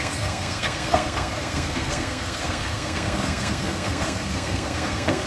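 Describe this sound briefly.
Wood-chip conveyor system ('Dachs') running steadily, with occasional sharp knocks, as wood chips tip from a forklift's bin into its hopper.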